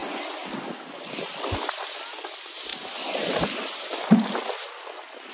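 Sea waves breaking and washing over a shingle beach, the surf swelling and ebbing, with one sharp click about four seconds in.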